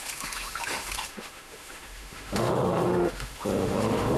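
A puppy growling twice over its food while eating meat scraps, two low, steady growls of about a second each, starting about halfway through.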